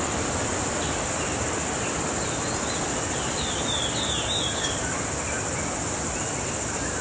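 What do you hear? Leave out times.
Steady high-pitched insect chorus.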